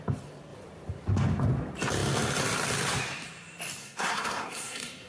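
Impact wrench hammering for about a second, spinning the yoke nut off the transfer case's output shaft, then a second short burst about two seconds later. A few knocks of the case being handled come before it.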